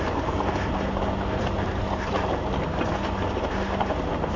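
KTM 890 Adventure R's parallel-twin engine running at steady revs, with loose rock crackling under the tyres in short scattered ticks and wind on the microphone.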